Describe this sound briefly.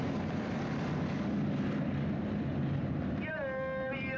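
A field of dirt-track stock cars racing around the oval, their engines running together in a steady, loud drone. Voices come through over the engines at times.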